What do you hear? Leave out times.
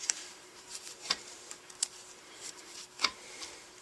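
Hands working vinyl electrical tape around a soldered battery-cable lug: a few scattered sharp clicks and crackles.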